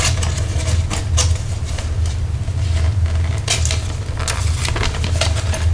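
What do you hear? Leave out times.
Scissors cutting wrapping paper close up, with the paper crackling and rustling: an irregular string of sharp snips and crinkles over a steady low hum.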